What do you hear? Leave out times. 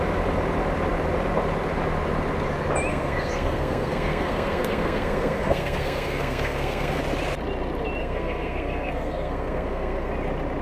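A car driving along with steady engine and road noise, the engine's low hum shifting in pitch now and then.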